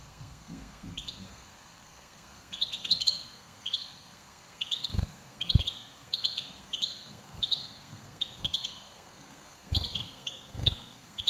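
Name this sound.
goldfinch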